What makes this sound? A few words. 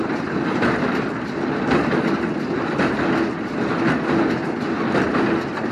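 hay baler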